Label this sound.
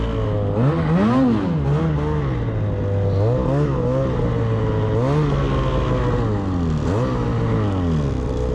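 snowmobile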